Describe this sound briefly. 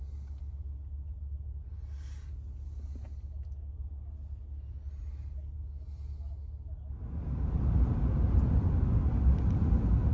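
Road noise inside the cabin of a Ford F-150 Lightning electric pickup on the move.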